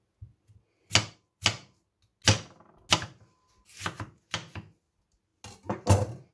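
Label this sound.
knife cutting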